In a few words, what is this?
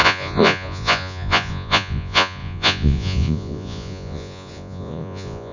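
chopping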